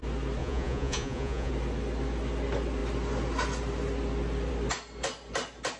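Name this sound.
hammer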